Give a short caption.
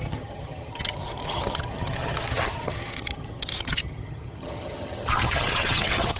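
Car tyre rolling slowly over plastic toys on asphalt and crushing them: many sharp cracks and snaps of breaking plastic.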